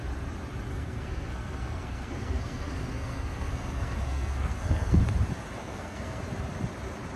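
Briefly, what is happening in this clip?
Outdoor background noise with wind buffeting the microphone, swelling in several irregular low rumbles.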